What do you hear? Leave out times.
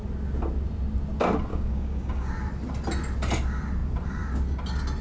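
Metal utensils and a cooking pan clinking and knocking, one sharp knock early on and scattered clicks after it, with harsh cawing calls repeating in the background.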